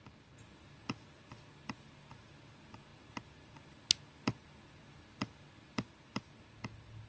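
About a dozen scattered single clicks of someone working a computer at its mouse and keys, irregularly spaced, with a sharper click about halfway through, heard faintly over a video-call microphone.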